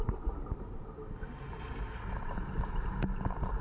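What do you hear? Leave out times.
Underwater sound of scuba diving heard through a camera housing: regulator breathing, with a hiss on each inhale that comes and goes several times, and the low rumble of exhaled bubbles and water moving past the housing.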